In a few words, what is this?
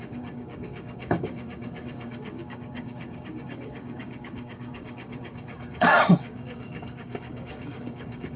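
animal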